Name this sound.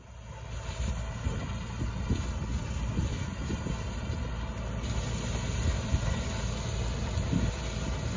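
tractor engine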